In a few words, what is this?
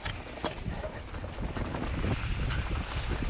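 wind noise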